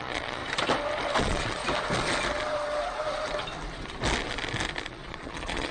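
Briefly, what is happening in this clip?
Road and wind noise inside a moving car.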